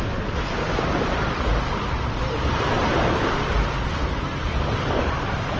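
Surf washing onto a sandy beach in a steady noisy wash, with wind buffeting the microphone in uneven low rumbles.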